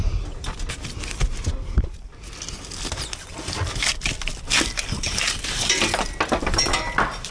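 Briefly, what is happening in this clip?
Loose old bricks and crumbling mortar being worked by hand: an irregular run of sharp clinks and knocks of brick on brick, with gritty scraping between them.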